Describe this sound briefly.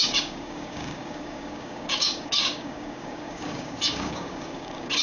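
Zebra finches giving many short, pitched calls, single or in quick little runs, scattered irregularly, over a steady low hum.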